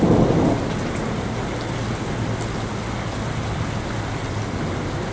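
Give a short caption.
Heavy downpour of rain hitting and splashing on parking-lot asphalt, a steady dense hiss with a few louder swells.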